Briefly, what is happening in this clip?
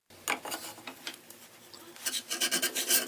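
Steel hand chisel paring and scraping out a notch in a hardwood piece held in a vise.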